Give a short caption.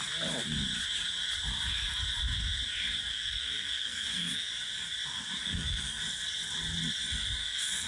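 Steady chorus of night crickets.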